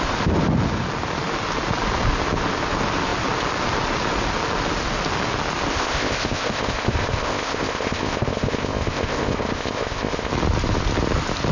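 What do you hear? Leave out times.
Heavy monsoon rain falling steadily on a muddy dirt road and the surrounding trees.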